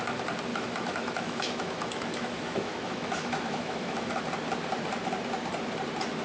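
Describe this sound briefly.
Steady hum of an electric fan under light, scattered clicks and taps of kitchen utensils being handled.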